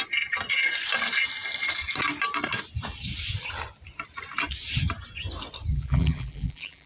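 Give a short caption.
A long metal hand tool worked against the base of dry woody plant stalks: sharp cracks and clinks where it strikes and snaps them, with crackling rustle of dry twigs and leaves between strikes.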